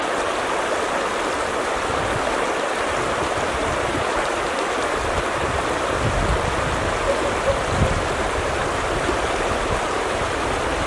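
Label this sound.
river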